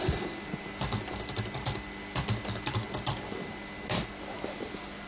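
Computer keyboard typing: a run of soft key taps, then one sharp, louder click about three and a half seconds in.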